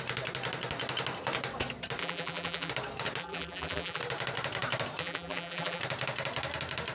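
Two metal spatulas striking a steel cold plate in a fast, steady clatter of many strikes a second as strawberries are chopped into the ice cream base: the chopping and mixing stage of making rolled ice cream.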